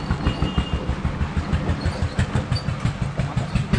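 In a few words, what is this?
engine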